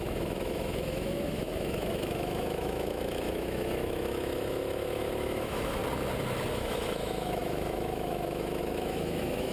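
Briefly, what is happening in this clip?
Gas-powered go-kart engine running hard, its pitch rising and falling again and again with the throttle through the laps.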